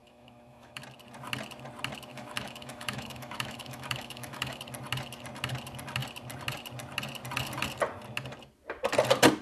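Juki TL2010Q straight-stitch sewing machine topstitching through thick layers of cork and leather with a Tex 30 top thread, its motor hum and needle strokes building up about half a second in and running steadily stitch by stitch. It stops near the end, and a brief louder sound follows.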